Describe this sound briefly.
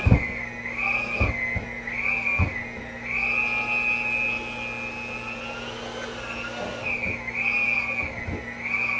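Electric hand mixer mashing boiled potatoes, its motor whine repeatedly dipping in pitch as the beaters bog down in the potatoes and rising again as they free up, with a few sharp knocks along the way.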